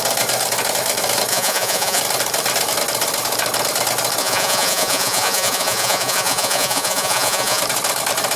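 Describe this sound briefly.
Antique 1930s Doll & Co tin-plate toy mill and hammer running, belt-driven from a model stationary engine. Its tin works and hammer make a fast, continuous, even rattle over a steady hiss.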